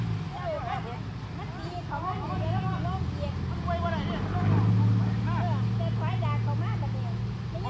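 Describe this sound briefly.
A small dump truck's engine running as the truck drives off.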